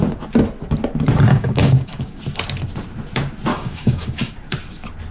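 Plastic packing-slip envelope on a cardboard box being picked at and torn open by hand: irregular crinkles and clicks of plastic and paper, busiest about one to one and a half seconds in.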